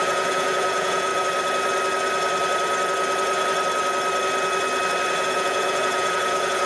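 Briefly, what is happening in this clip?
Small metalworking lathe running steadily, turning a wooden lamp plinth, with an even, constant whine from its motor and gearing.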